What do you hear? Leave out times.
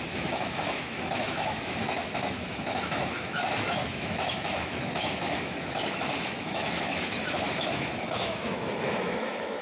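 Freight train of tank wagons passing close at speed.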